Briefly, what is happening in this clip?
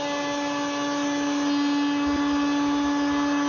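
Electric heat gun running steadily, a motor hum over a strong hiss of blown air, as it melts a beeswax and walnut oil paste into an oak tabletop.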